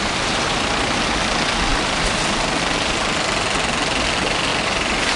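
Steady rushing of flowing stream water at a row of bamboo water wheels, an even noise with no distinct splashes or knocks.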